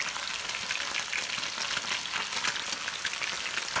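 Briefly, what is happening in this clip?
Crumb-coated chicken wings frying in a pan of hot oil.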